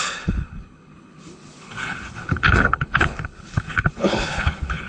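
Handling noise from a car wiring harness being laid out: rustling of the wire bundles with scattered clicks and knocks, growing busier about two seconds in.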